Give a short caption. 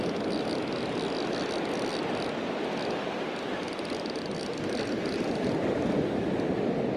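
Surf breaking and washing up the beach, with steady wind rumbling on the microphone.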